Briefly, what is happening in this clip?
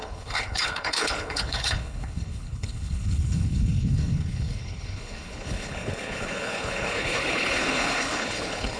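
Metal clinking and rattling in two short flurries as a wire farm gate is handled.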